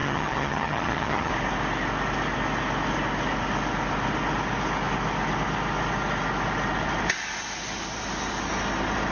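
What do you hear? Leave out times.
Detroit Diesel 12.7-litre inline-six turbo diesel of a 1988 Freightliner FLC dump truck idling steadily.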